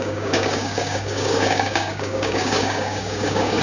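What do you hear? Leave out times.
Small electric drive motors of a budget fighting-robot test bed whirring in repeated surges as it spins and drives about, its plastic shell rubbing and scraping on a laminate floor, with scattered clicks and knocks.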